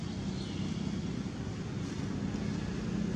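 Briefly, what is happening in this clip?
Steady low rumble with a hiss of outdoor background noise, level throughout.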